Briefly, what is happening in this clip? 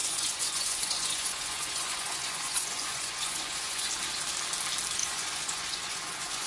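Sabudana vada (sago-and-potato patties) deep-frying in hot oil in a steel pan: a steady sizzling hiss with a few louder bursts of crackling.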